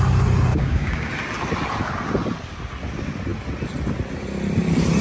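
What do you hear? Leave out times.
Road traffic passing close by: a steady low rumble, with several vehicles rising and fading one after another. Now and then there are light clinks.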